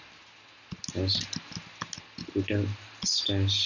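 Computer keyboard keys clicking in a few scattered keystrokes as a file path is typed, mixed with short spoken words.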